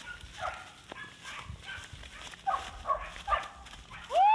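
Hunting dogs barking and yelping: scattered short, fainter yelps, then one loud yelp that rises and falls in pitch near the end.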